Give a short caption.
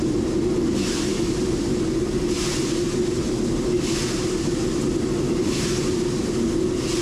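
Shelled corn pouring from a hopper-bottom grain trailer's open gate onto a grated receiving pit, over a steady machine hum.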